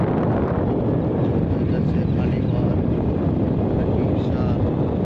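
Strong wind buffeting a phone microphone while travelling along an open road: a loud, steady rumble with no break.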